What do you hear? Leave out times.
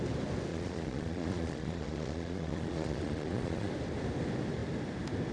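Wind rushing over the microphone of a motorcycle on the move, with the bike's engine and road noise running underneath.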